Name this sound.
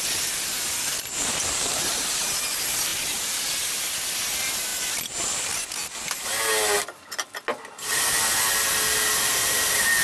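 power tools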